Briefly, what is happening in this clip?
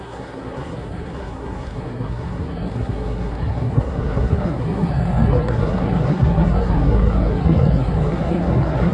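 Polish air-ambulance (LPR) helicopter, a Eurocopter EC135, flying low overhead.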